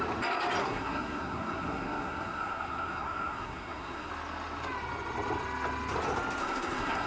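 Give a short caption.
Garbage truck working with engine and hydraulics running and a whine that slides in pitch.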